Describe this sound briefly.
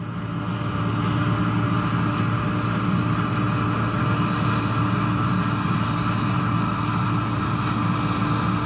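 John Deere CTS rice combine harvester running steadily at working speed: an even mechanical drone with a constant low hum.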